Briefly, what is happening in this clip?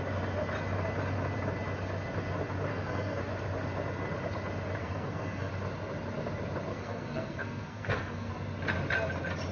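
Excavator's diesel engine running under load as it spreads and levels fill soil.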